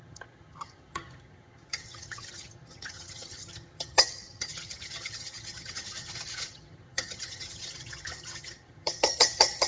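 Wire whisk stirring a thin liquid in a stainless steel bowl, its wires scraping and clinking against the metal, with one sharp knock about four seconds in. Near the end the whisk is knocked sharply against the bowl about five times in quick succession.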